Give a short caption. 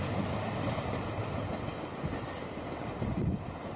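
DE15 diesel-hydraulic locomotive and its 12-series passenger coaches passing.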